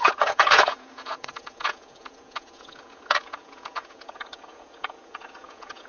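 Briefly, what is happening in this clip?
Cloth headliner fabric being handled and pressed against the car's sheet-metal body: rustling and scraping.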